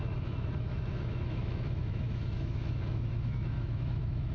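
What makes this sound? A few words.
diesel locomotive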